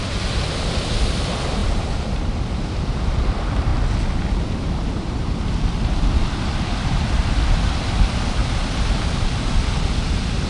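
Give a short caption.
Ocean surf breaking and washing over a cobble beach.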